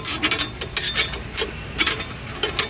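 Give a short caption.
Hand-cranked metal rotisserie spit being turned slowly, the rod rubbing and clicking against its metal supports in an irregular run of ticks and scrapes.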